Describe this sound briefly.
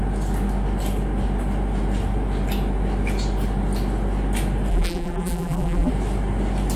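A steady low hum runs under many small, scattered crackles and clicks: crisp pani puri shells being cracked open with the fingers and chewed.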